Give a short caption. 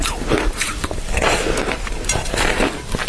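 Frozen shaved ice being bitten and chewed: a quick, uneven run of sharp crunches and crackles as the ice breaks between the teeth.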